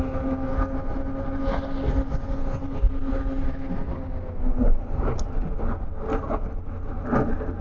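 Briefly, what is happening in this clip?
Electric hub motor of an Eahora Juliet e-bike whining while riding, its pitch following road speed.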